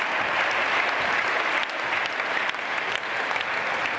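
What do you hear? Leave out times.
Crowd applause: many people clapping together.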